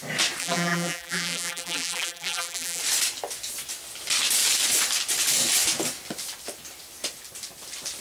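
Puppies play-fighting: a few short puppy growls in the first second or so, then a busy stretch of scuffling, paws and bedding noise with sharp clicks that dies down after about six seconds.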